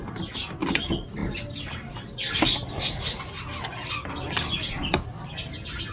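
Metal clicks and scrapes of a socket and breaker bar working a tight 19 mm lug nut on an e-bike wheel, with short high squeaks among them.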